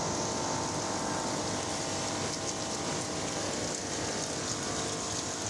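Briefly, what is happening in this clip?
Steady machinery noise from a corn-snack production line: motors and conveyors running, with a constant hum of several steady tones under a hiss.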